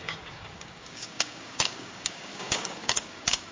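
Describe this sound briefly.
Hand hammer striking a leaf-spring steel cleaver blank on a small block anvil. A few light taps come first.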